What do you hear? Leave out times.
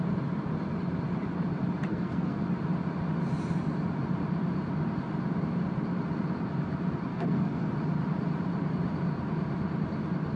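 Tugboat's diesel engines and deck machinery running with a steady, loud rumble and hum, mixed with rushing water from the wake.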